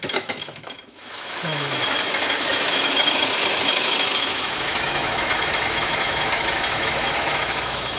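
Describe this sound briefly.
South Bend metal lathe turning down a bar, the cutting tool taking a steady cut and throwing chips, with a thin high ringing over the machine's running noise.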